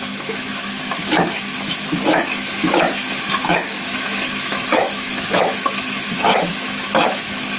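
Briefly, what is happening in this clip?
Kitchen knife chopping red onion on a wooden cutting board.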